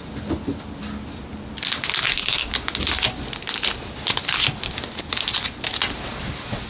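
Clear plastic sleeves holding small photo prints crinkling in a run of short, crackly bursts as they are handled, starting about two seconds in and stopping near the end.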